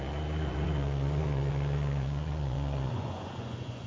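A car's engine running, growing louder over the first second or two, then fading, with its low tone dropping and dying away about three seconds in.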